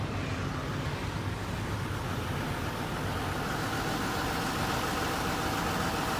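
A vehicle engine idling steadily, with a faint higher whine joining about halfway through.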